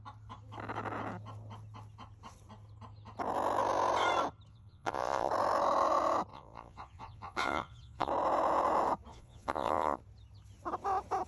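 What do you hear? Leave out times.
A hen making contented clucks and soft trills while dust bathing, a sound keepers take for a happy chicken.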